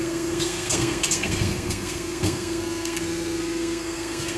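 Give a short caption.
Single-station premade-pouch packing machine running.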